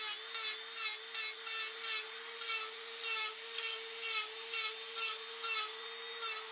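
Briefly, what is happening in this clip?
Handheld rotary tool spinning a small drum bit that grinds into a pine dummy head: a steady high motor whine whose pitch wavers and dips as the bit bites into the wood, over a dry, raspy grinding of wood.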